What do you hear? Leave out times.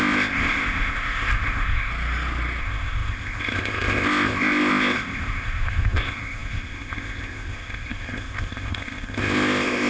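Dirt bike engine revving up and dropping back again and again as the bike is ridden along a snowy track.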